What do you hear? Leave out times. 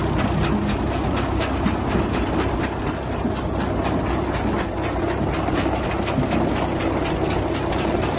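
Tractor-drawn potato harvester running, its rod-link web conveyors and rollers rattling and clicking without a break as they carry potatoes and soil, over the steady drone of the John Deere 5045 tractor's three-cylinder diesel engine.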